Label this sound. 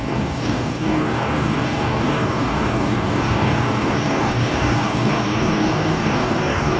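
engine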